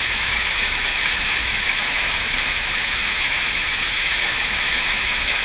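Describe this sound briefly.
Small waterfall pouring into a plunge pool: a steady rushing hiss of falling water and spray, heard through a GoPro's waterproof housing.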